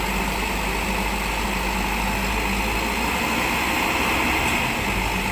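A Mitsubishi Fuso dump truck's diesel engine runs steadily while its hydraulic tipper bed rises.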